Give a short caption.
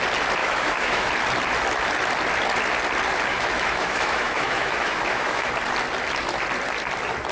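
Audience applauding.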